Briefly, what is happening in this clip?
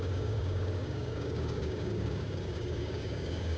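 Tractor engine running steadily with the PTO driving a pull-type mower-conditioner, its reel turning: a test run of the mower after its broken PTO shaft was repaired.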